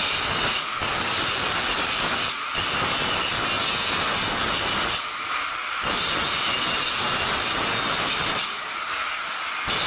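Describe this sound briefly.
Handheld angle grinder with an abrasive disc grinding the steel bars and joints of a welded window grill, throwing sparks. It runs on continuously.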